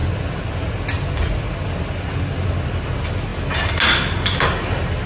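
A few sharp clicks and knocks from a bicycle's front fork and handlebar being handled, the loudest about three and a half seconds in, over a low steady hum.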